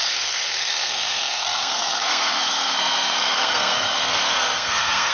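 Handheld power tool spinning a cloth buffing wheel and rubbing it against the metal dome cover of a vintage Gaggia Orione espresso machine, polishing it. It runs at a steady level throughout.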